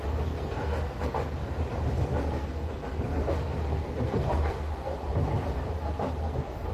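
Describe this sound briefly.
Passenger train running at speed, heard from aboard a coach: a steady low rumble.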